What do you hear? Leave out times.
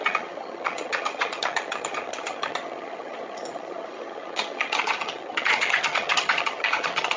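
Fast typing on a mechanical keyboard with Zorro Black linear switches (a Cherry MX clone).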